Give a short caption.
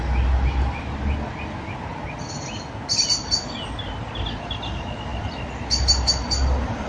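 Small birds chirping: thin high chirps throughout.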